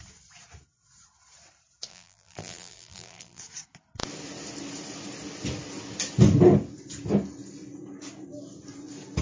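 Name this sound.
running water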